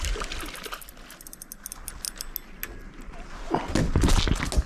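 Light scattered clicking, then a freshly caught jack mackerel landing on the wooden wharf deck and slapping and flapping against the boards, in a quick run of sharp knocks starting about four seconds in.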